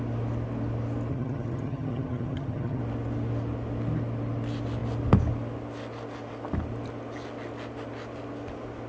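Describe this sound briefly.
A knife cutting a peeled mango over a plastic plate, with two sharp knocks of the blade against the plate.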